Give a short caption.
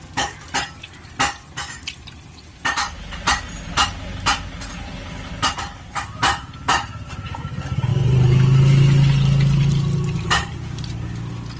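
Uzhunnu vadas (urad dal fritters) deep-frying in a pan of hot oil over a wood fire: irregular sharp pops and crackles.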